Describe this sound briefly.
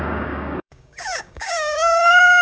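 A dog howling: a short high call.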